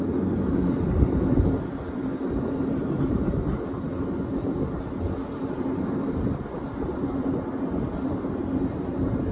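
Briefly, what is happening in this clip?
Gornergrat Railway electric rack train running along its track: a steady rumble of wheels and running gear under a steady low hum.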